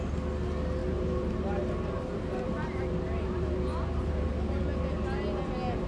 West 45th Street, W 46th St, New York, NY, United States - Max Neuhaus’ Times Square Sound Installation
Max Neuhaus sound installation in Times Square.
Humming, sounds of tourists and the subway.
Zoom h6
New York, USA, August 2019